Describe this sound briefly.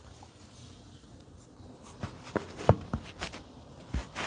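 A scatter of short, irregular knocks and clicks over quiet room tone.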